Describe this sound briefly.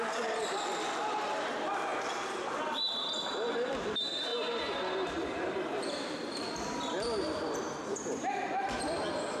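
Basketball game sound in a large hall: a basketball bouncing on the hardwood court amid steady talk and shouts from players, coaches and spectators.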